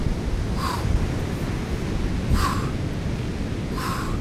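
Three sharp, hissing exhalations about a second and a half apart, one with each rotation swing of a water-filled training bag, over a steady low rumble of surf and wind.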